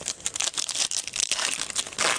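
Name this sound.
card pack wrapper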